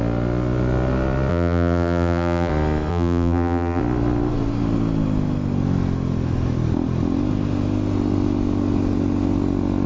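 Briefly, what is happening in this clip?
Motorcycle engine pulling under load up a steep climb.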